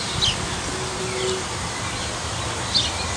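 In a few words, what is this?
bird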